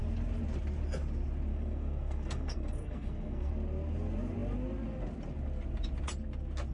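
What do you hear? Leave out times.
Doosan DX55 mini excavator at work, heard from the cab.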